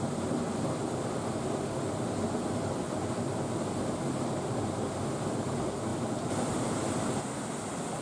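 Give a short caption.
Steady rush of falling water from the Upper Düden Waterfall, heard from behind its curtain of water.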